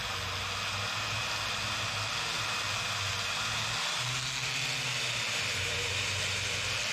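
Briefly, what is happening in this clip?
Dremel rotary tool with a small soft-bristle wire brush running, brushing light rust off a steel knife blade and hand guard.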